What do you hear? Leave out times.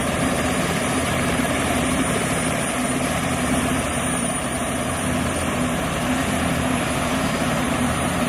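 Turbine helicopters, Bell 206B JetRangers and AS350 Ecureuils, running steadily on the ground: an even rotor and engine noise with a constant high turbine whine over it.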